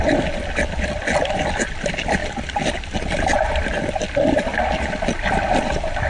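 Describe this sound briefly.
Water gurgling and sloshing around a snorkeler's camera, muffled.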